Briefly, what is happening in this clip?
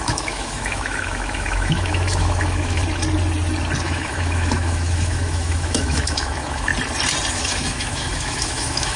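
Plantain turon deep-frying in a stainless steel pot of oil, the oil sizzling steadily, with occasional sharp clicks of metal tongs against the pot.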